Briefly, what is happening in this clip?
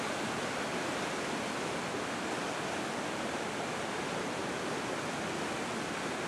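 Whitewater rapids rushing steadily through an artificial slalom kayak channel.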